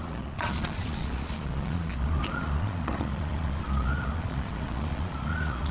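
Hands handling paper and a glue stick on a desk: a sharp click and a brief paper rustle about half a second in, then two more small clicks, over a low steady rumble. A bird calls throughout, a short rising-and-falling whistle repeated about every second and a half.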